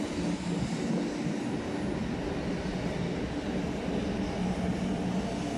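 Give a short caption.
JR West 500 series Shinkansen pulling out of the station.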